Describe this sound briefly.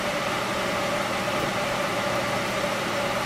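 A cup turner's small electric motor running steadily: an even low hum with a few steady tones.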